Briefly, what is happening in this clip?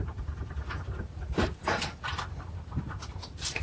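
Scattered clicks and light knocks from handling a Forespar whisker pole's aluminium tube and its plastic end fitting.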